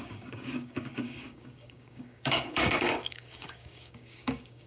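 Sticky squishy toy balls ('globs') being handled and rinsed in soapy water in a sink: soft wet rubbing, then a cluster of sharp slaps and clicks about two and a half seconds in, and a couple of single clicks near the end.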